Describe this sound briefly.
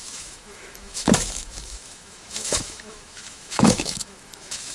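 Irregular clunks and thuds of stones, clods of earth and rusty sheet metal being handled and dropped by hand, about a dozen separate knocks.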